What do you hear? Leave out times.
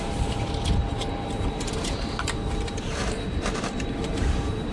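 Steady electrical hum and whine of a Cessna 172's cockpit with the master switch on and the G1000 powered up, with scattered clicks and knocks of switches and handling.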